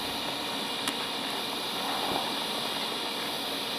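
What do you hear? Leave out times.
TIG welding arc burning steadily on a stainless steel tank seam: an even hiss.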